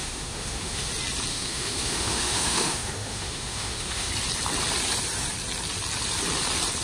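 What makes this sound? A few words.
water fountain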